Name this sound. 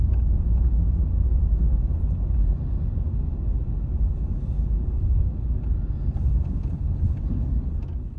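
vehicle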